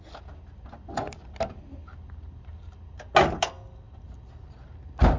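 Two loud thumps about two seconds apart, the second heavier and deeper, after a couple of lighter knocks.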